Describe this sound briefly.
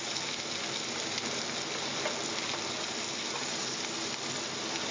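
Diced carrots, celery and parsley root sizzling steadily in fat in a stainless-steel pot, stirred now and then with a wooden spoon: the vegetable base being sautéed over the heat.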